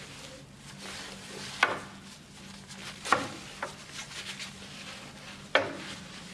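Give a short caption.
Metal tube being pushed through a fabric sleeve: rustling and scraping of the fabric over the tube, broken by several sharp knocks and clacks as the tube and its plastic fittings bump the table. A steady low hum runs underneath.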